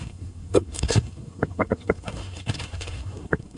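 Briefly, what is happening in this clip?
Hand tools clicking and clinking as a ratchet and socket loosen the 17 mm banjo bolt on a fuel filter line.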